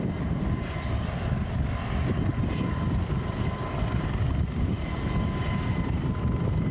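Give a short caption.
Aérospatiale Dauphin II helicopter running close by: steady, loud turbine and rotor noise with a high, even whine on top.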